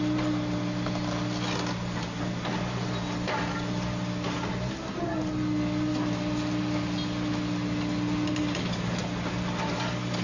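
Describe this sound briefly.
Kobelco SK200 hydraulic excavator working at close range: its diesel engine runs steadily under load.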